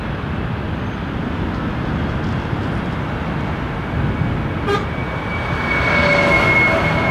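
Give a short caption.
Steady noise of heavy multi-lane ring-road traffic.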